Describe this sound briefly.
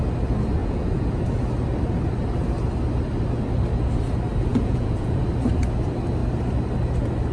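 Steady low city rumble of distant traffic and machinery, with an even hum underneath and a few faint clicks.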